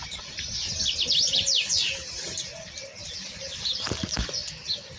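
Young European goldfinches chirping and twittering faintly, with a couple of sharp clicks about four seconds in.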